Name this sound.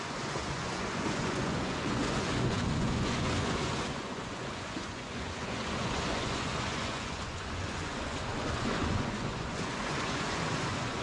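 sea waves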